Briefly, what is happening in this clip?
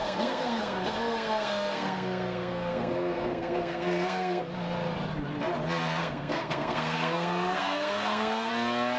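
Ford Capri RS 3100 racing car's naturally aspirated Ford-Cosworth GAA V6, heard from inside the cockpit. The engine note falls as the car slows, with a few quick rev blips on the downshifts.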